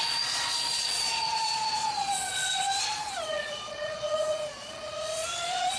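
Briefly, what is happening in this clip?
Electric ducted fans of a Freewing SU-35S RC model jet whining in flight.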